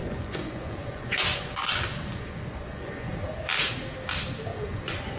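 Nylon cable ties being pulled tighter, giving short ratcheting zips: several separate pulls, the loudest about one and one and a half seconds in.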